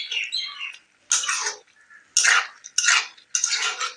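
A spatula scraping and stirring a thick vegetable curry in a metal kadai: faint clinks, then four separate scraping strokes starting about a second in. The curry is being cooked down to dry off its water.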